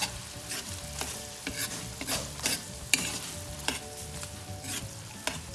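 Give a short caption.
Metal spatula scraping and clacking against a metal wok as corned beef and sliced hot dogs are stir-fried, with frequent sharp scrapes over a steady sizzle of frying oil.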